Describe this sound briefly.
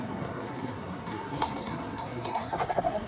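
Small animal bell clinking irregularly.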